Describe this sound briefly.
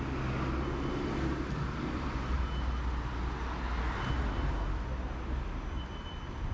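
Road traffic noise: a steady low engine rumble.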